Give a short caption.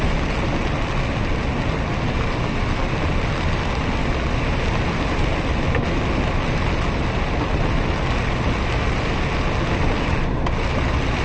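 Inside a double-decker bus driving through heavy rain: a steady low rumble of engine and tyres on the wet road, mixed with the hiss of rain on the bus.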